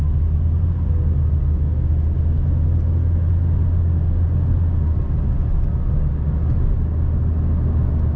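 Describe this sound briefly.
Car driving at a steady speed.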